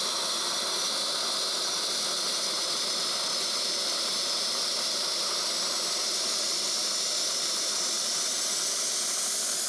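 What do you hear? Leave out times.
Home-made kerosene-fuelled model gas turbine, with a centrifugal compressor and axial-flow turbine, running loud with a rushing jet noise and a high whine.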